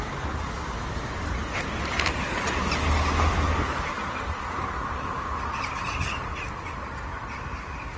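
Wind rumbling on the microphone, with a couple of short, harsh bird calls. Faint clicks come from a cat crunching dry kibble.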